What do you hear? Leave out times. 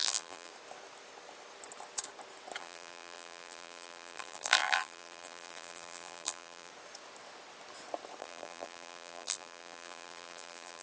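Small screwdriver working out the screws of a Sirena-3 antenna's painted metal housing: irregular light clicks and scrapes of the blade in the screw heads and on the casing, with a few louder knocks of the housing being handled.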